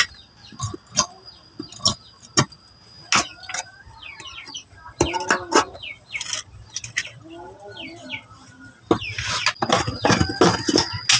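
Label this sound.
hammer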